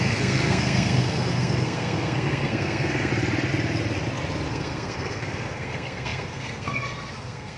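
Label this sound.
motorbike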